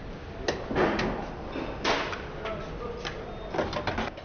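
Factory assembly-line noise: a steady low hum with irregular clicks and clanks of parts and tools being handled, the loudest about one and two seconds in.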